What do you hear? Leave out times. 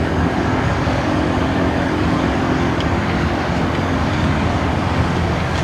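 Steady outdoor background noise: a low hum under an even hiss.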